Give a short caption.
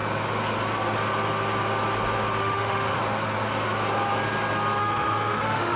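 Phacoemulsification machine running during cataract surgery: a steady hum and hiss.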